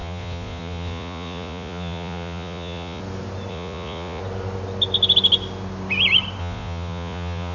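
A small finch calling: a quick run of about seven sharp, high notes, then a short wavering note, with a few faint high chips before them.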